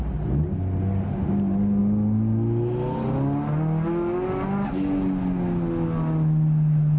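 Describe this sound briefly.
Nissan Silvia S13's turbocharged SR20DET four-cylinder engine heard from inside the cabin while driving.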